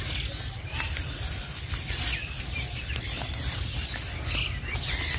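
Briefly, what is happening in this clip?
Wind rumbling on the microphone, with dry grass rustling as it is grabbed and pulled by hand, and short bird calls now and then.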